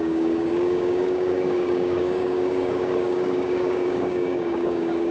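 Quad bike (ATV) engine running at a steady high pitch while riding. The pitch steps up slightly about half a second in and eases back near the end.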